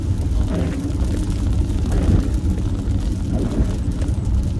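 Steady low road and engine rumble inside a moving car's cabin, with light irregular ticking of rain on the windshield.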